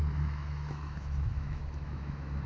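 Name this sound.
vehicle engine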